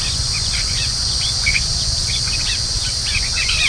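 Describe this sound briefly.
Wild birds chirping and calling in many short, quick notes throughout, over a steady high-pitched insect drone.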